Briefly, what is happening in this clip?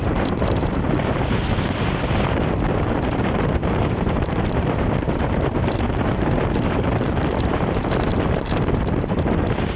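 Wind rushing over the microphone of a GoPro Hero 3 mounted low on a moving Kaabo Wolf King GT electric scooter, mixed with the rumble of its tyres on asphalt.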